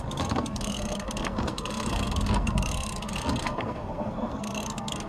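A fishing reel ratcheting in a fast, irregular run of clicks as a hooked shark is fought on the line, over a steady low rumble.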